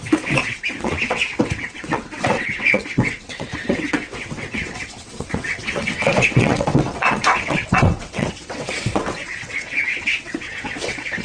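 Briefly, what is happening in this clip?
Ducklings peeping on and off while they peck and tear at lettuce, with quick bill clicks and rustling in wood shavings.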